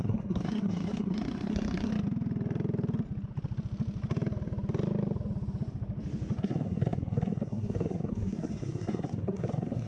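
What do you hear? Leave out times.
Small single-cylinder four-stroke off-road engine running hard at close range along a dirt trail, its note shifting up and down with the throttle.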